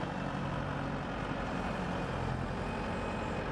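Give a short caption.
Claas Elios 230 tractor's diesel engine running steadily as the tractor moves about, its low drone holding an even pitch and level.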